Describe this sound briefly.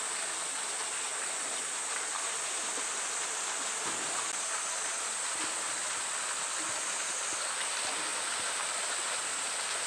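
Steady rush of pool water, with splashing and a few light knocks as a polar bear swims and pushes a floating blue plastic drum about.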